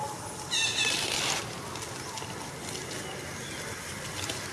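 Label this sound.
animal call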